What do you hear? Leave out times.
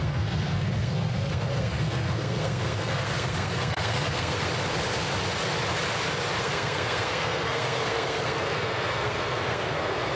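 Jet noise from a four-engine Airbus A380 (Rolls-Royce Trent 900s) landing and rolling out on the runway.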